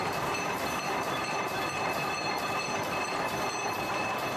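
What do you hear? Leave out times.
Barbed wire machine running steadily: a fast, regular metallic clatter with a constant high whine over it.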